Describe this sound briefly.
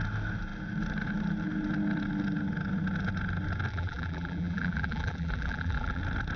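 Dirt-track race car's engine heard from inside the car at racing speed, loud and continuous over heavy rushing noise.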